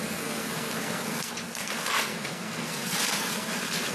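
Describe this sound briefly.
Caterpillar 320C hydraulic excavator's diesel engine running steadily as it tears into a wood-frame house.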